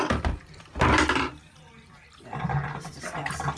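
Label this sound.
water tap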